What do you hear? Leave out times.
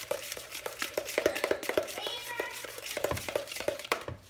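Spoon beating eggs and sugar by hand in a plastic bowl: quick, rapid clicking strokes against the bowl.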